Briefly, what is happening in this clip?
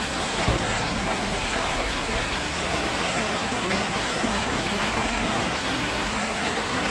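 Heavy rain pouring steadily onto a flooded yard, with runoff streaming off the roof edge.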